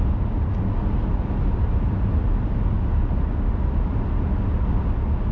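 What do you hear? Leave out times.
Steady road noise inside a moving car's cabin at highway speed: a low, even rumble of tyres and engine that holds constant, with a faint steady tone above it.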